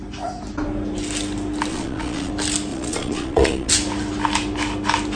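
Handling noise from the recording phone: a run of light irregular clicks and taps, with one sharper knock a little under three and a half seconds in. Under it is a steady low hum that starts about half a second in.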